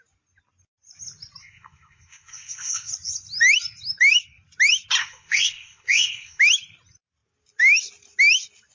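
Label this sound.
francolin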